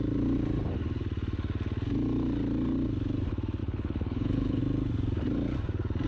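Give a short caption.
KTM 350 XC-F single-cylinder four-stroke dirt bike engine running under load on trail, its note rising and falling as the throttle is opened and closed.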